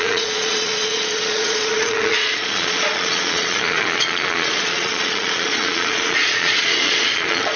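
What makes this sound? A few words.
disc grinder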